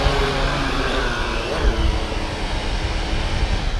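Syma X8HG quadcopter's brushed motors and propellers whirring as it comes down with the throttle held low, under low wind rumble on the microphone.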